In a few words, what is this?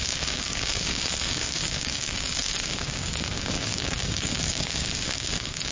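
campfire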